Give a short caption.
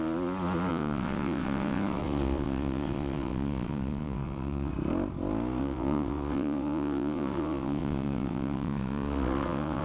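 A 250cc four-stroke motocross bike's engine revving hard on a lap of a dirt track, recorded on board.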